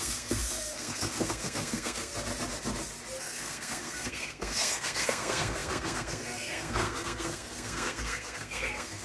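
Stainless steel sink being scrubbed with soapy cleaner by a gloved hand: a continuous rubbing, scouring sound in quick repeated strokes.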